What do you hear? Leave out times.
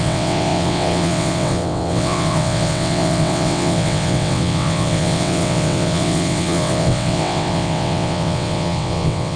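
Chainsaw cutting into a tree trunk at full throttle, its pitch sagging and recovering as the chain bites.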